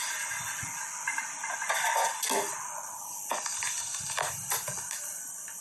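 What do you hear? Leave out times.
Hushed room tone with a steady hiss and a few scattered small clicks and knocks.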